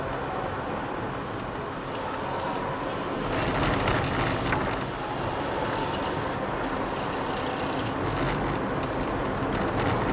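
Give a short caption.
A car driving through city traffic: steady engine and tyre-on-road noise, with the engine note rising and falling as the car speeds up and slows.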